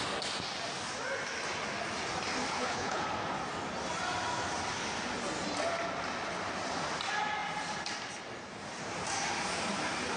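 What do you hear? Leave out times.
Ice hockey game in an indoor rink: spectators and players talking and shouting over one another, with frequent sharp clacks and thuds of sticks, puck and bodies against the boards and ice. The voices swell in several loud bursts.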